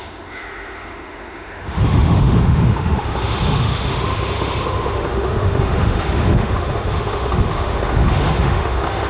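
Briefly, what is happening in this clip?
Double-headed English Electric diesel-electric locomotives DI 1102 and DG 772 working hard, hauling a passenger train up a grade.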